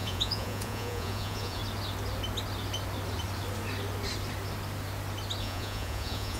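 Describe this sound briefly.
European goldfinches twittering.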